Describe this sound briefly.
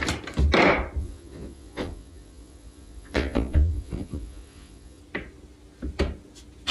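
Irregular knocks, taps and rubbing as tools and clay are handled on a work table during pottery hand-building, with a few longer scraping strokes, over a faint steady hum.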